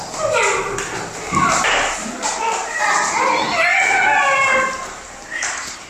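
Children's high voices making wordless, sliding calls in imitation of animals, in a large room.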